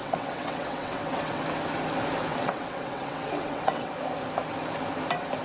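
Chicken pieces sizzling in sauce in a nonstick frying pan: a steady frying hiss, with a few light clicks and scrapes of a wooden spatula stirring them.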